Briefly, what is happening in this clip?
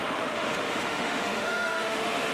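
O-gauge model trains running on three-rail track: a steady rumble and clatter of wheels on the rails, with the hum of the locomotives' motors.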